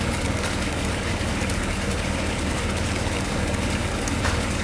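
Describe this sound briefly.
Pork asado sauce simmering in a frying pan, a steady bubbling hiss.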